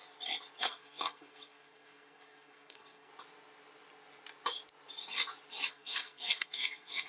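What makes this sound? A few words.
scissors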